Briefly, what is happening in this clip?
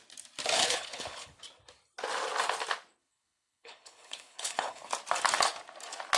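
Copper radiator tubes dropped and shifted into a plastic bucket, clinking and clattering against each other and the plastic in irregular bursts with short pauses between handfuls.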